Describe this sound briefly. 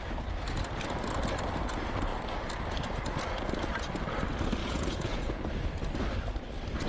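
Electric mountain bike ridden fast over a trail: wind buffeting the microphone and tyres running over roots and stones, with many small knocks and rattles from the bike.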